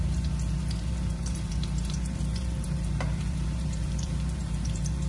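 Hot oil sizzling and crackling steadily around skewered wonton-wrapped meatballs deep-frying in a wok over medium heat. A single sharper click comes about three seconds in.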